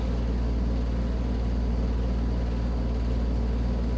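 Steady low electrical hum with a faint even hiss: room tone, with no distinct handling sounds.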